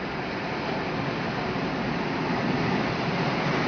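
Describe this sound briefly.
Sea surf breaking and washing over a rocky shore: a continuous rushing of waves that swells louder several times as bigger waves come in.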